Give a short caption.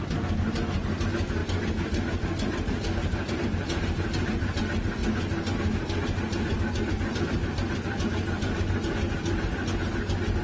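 Geared Shay steam locomotive working, heard from inside its cab: a loud, steady mechanical noise with a rapid, even beat and a low hum underneath.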